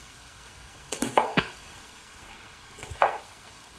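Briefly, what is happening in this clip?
Chef's knife cutting through an onion onto a wooden cutting board: about six short knocks of the blade on the board in uneven groups, with quiet pauses between them.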